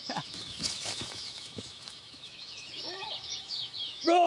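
Dawn bird chorus, many birds calling at once, with a few faint clicks. Near the end, one short, loud wavering call rises over it.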